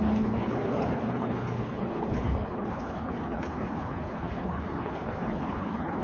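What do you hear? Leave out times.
The four-cylinder diesel of a 2015 Mercedes C220d, heard from inside the cabin while driving in city traffic, over steady road and tyre noise.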